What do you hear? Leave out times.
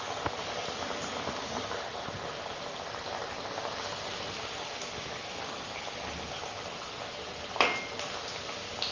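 Breaded potato-and-bread snacks deep-frying in hot oil in a steel kadhai: a steady sizzle and bubbling with scattered crackles.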